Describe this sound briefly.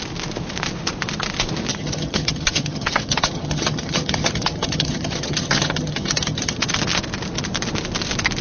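A soft steady hiss that slowly swells.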